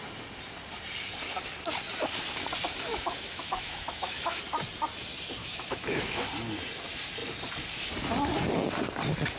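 Backyard hens clucking in short, separate notes, with a louder, rougher burst of sound near the end.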